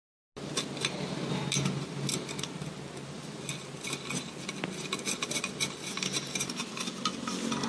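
After about a second of dead silence, faint scattered clicks and light metal clinks of small steel bolts, washers and nuts being fitted by hand through a painted sheet-metal fan blade into its hub, with a screwdriver working a screw near the end.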